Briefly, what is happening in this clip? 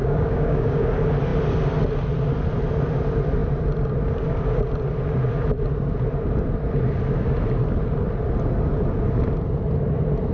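Steady wind and road rumble on a camera carried on a moving bicycle, loud and unbroken.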